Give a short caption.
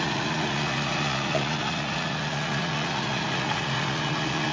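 Walk-behind tractor engine running at a steady speed as it pulls a potato digger through the soil.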